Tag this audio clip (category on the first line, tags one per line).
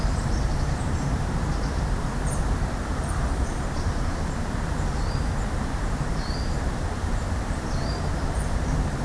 Soundscapes > Nature
artistic-intervention
Dendrophone
raspberry-pi
data-to-sound
sound-installation
phenological-recording
alice-holt-forest
field-recording
modified-soundscape
weather-data
natural-soundscape